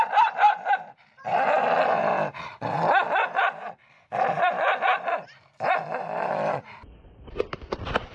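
Small dog snarling, growling and barking at its own reflection in a mirror, in several spells of rapid bursts broken by short pauses; it stops near the end.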